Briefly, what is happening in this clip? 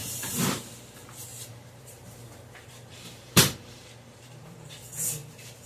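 Metal bars of a foldable LED grow light being handled and moved: scattered knocks and rustling.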